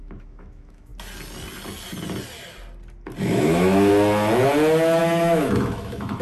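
Corded electric drill boring into a particleboard cabinet panel: a shorter run about half a second in, then a longer, louder run about two and a half seconds in, the motor whine rising as it spins up and dropping as it winds down.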